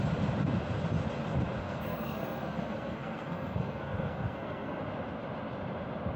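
Freight train of tank wagons rolling away: wheels rumbling and knocking over the rail joints, fading as the tail recedes. The sound drops and changes abruptly near the end.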